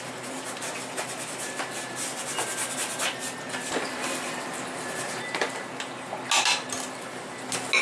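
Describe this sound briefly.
Paintbrush working acrylic paint on a stretched canvas: a long run of short scratching strokes.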